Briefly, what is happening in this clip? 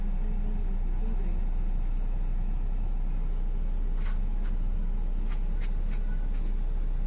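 Steady low rumble of a vehicle heard from inside its cabin.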